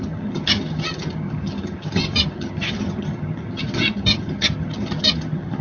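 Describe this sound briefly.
Small cage birds, budgerigars or finches, giving short chirping calls several times, over scattered sharp clicks and knocks.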